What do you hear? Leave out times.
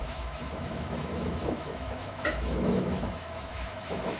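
Rustling and crinkling handling noises.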